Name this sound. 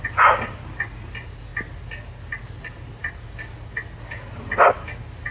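ticking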